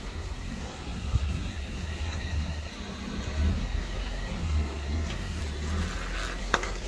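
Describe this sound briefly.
A 1996 Honda Civic EK hatchback running at low speed as it pulls forward into a garage.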